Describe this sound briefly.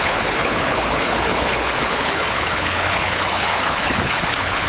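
Steady road traffic noise of trucks and cars passing on a multi-lane road.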